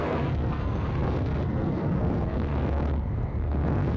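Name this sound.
wind noise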